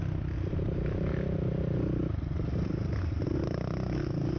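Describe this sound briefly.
Race quad (ATV) engine running hard, its pitch rising and falling as the throttle opens and closes.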